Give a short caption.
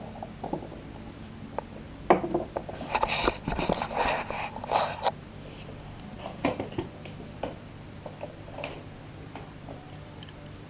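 Metal engine parts and hand tools clinking and knocking on a wooden table.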